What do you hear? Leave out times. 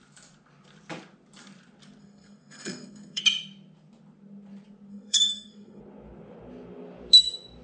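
Green-cheeked conure screaming.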